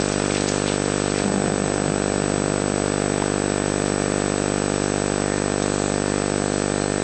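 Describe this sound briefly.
A steady hum with many even overtones and a thin high whine throughout.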